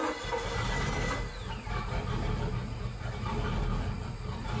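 The inboard engine of a 1998 Chris Craft 200 BR running with a steady low rumble, just started after a new ignition coil was fitted. It sounds a little weak.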